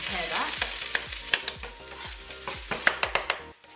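Chopped onions frying in a hot pan, a steady sizzle with sharp clicks of a utensil against the pan as they are stirred. The sizzle and clicking drop away about three and a half seconds in.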